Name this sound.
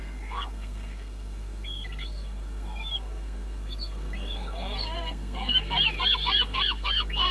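birds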